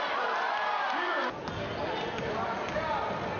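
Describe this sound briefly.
Live basketball game sound in a gym: a ball bouncing, short rising-and-falling sneaker squeaks on the hardwood, and spectators talking and calling out, all echoing in the hall. The sound changes abruptly a few times where the footage cuts between games.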